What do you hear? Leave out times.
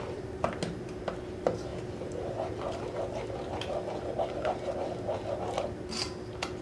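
A spatula stirring a butter sauce in a saucepan: irregular light clicks and scrapes of the spatula against the pot, with a faint steady hum underneath.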